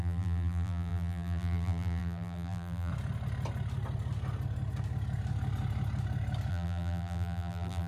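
Cummins diesel engine running steadily at low revs, heard close, with an even low pulse and a slight shift in pitch about one and a half seconds in.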